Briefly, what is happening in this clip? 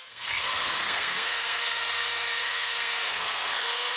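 Hand-held power drill boring holes through an aluminum plate held in a vise. The motor whine rises as it spins up, holds steady while cutting and falls off as it stops, in several long runs with a few brief pauses between them.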